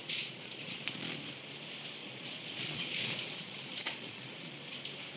Hummingbirds clustering around feeder at Café Colibri near entrance to Monteverde Cloud Forest Reserve. A quadraphonic recording mixed binaurally. Zoom H2 placed very close to feeder.